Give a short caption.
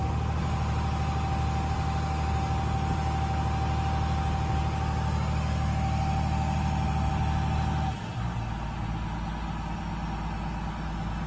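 Diesel engine of a LiuGong 950E crawler excavator running under load with a steady whine.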